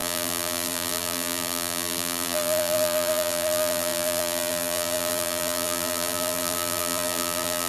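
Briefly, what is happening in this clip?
Vacuum cleaner running steadily: a constant rushing hiss with a high motor whine held on one pitch.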